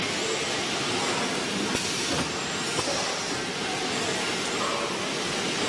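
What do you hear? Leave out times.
SF-300LAC and SF-4525 shrink-wrapping machine running: a steady, loud hiss of fans and motors with a few sharp clicks from the mechanism.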